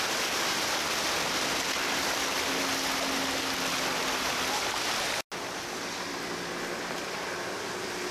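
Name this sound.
boat engine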